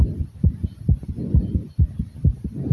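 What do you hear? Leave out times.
A person's heartbeat picked up by a phone held against the chest, beating hard and fast after vigorous exercise: a steady, even run of deep thumps, faint breathing behind them.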